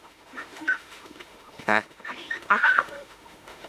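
Penned farm poultry calling: short, scattered calls, one louder call about two seconds in, and a cluster of calls near the end.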